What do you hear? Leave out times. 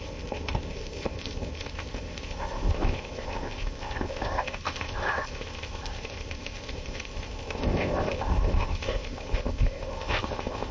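Underwater sound picked up through an action camera's housing: a heavy low rumble of moving water with many knocks and clicks while a speared grouper is handled on the spear shaft.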